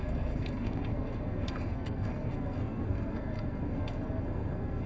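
Steady low hum of a car with its engine running, heard inside the cabin, with a few faint clicks over it.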